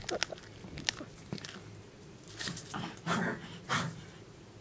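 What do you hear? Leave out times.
A small dog chewing a duck neck bone treat up close, with irregular sharp crunches and cracks as the bone breaks between its teeth.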